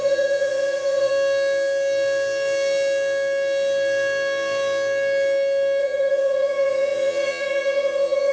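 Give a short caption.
Federal Sign & Signal Thunderbolt 1000 siren sounding its alert signal, one steady tone.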